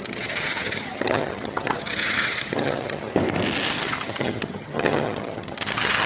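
Many fireworks and firecrackers going off across the city: a continuous crackle of distant bursts, with several sharp louder bangs.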